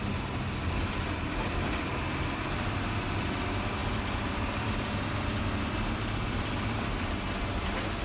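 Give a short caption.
DINA CATOSA Sansón bus running steadily, a low diesel drone with road and body noise.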